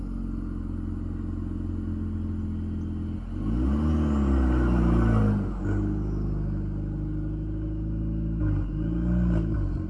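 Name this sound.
car exhaust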